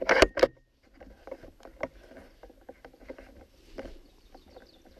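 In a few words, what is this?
handling noise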